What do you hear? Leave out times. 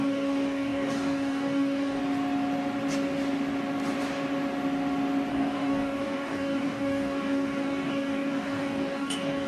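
2007 Haas OM-2A CNC vertical mill running.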